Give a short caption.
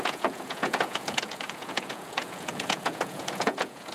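Heavy thunderstorm rain pouring in a dense, steady hiss.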